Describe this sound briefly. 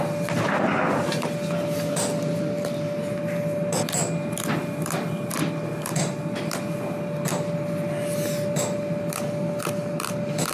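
Many sharp, irregular clicks and snaps of a pointed hand tool picking and cutting through the old welt stitching of a leather boot as the worn sole is stripped off.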